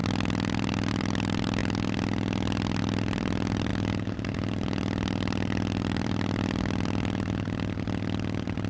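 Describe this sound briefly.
Harley-Davidson Forty-Eight's air-cooled V-twin running through Vance & Hines aftermarket exhausts, holding a mostly steady engine speed while riding, with brief easings of the throttle a few times.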